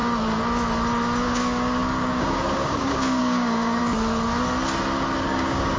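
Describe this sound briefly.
A Legends race car's Yamaha four-cylinder motorcycle engine running hard in fourth gear, heard from inside the cockpit. Its pitch sags and recovers several times as the car laps the oval.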